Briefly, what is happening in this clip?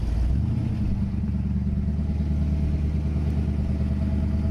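1966 Ford 289 V8 with dual Smitty mufflers running as the 1932 Ford coupe drives off.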